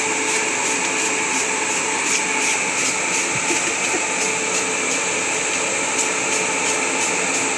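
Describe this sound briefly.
Centrifugal inline duct fan running steadily: an even rush of air with a few steady tones over it.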